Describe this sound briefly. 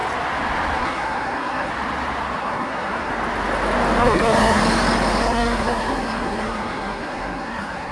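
Road traffic on a multi-lane city street: a steady hum of cars.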